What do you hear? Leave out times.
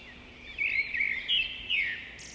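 Many small birds chirping and twittering over each other in a forest ambience.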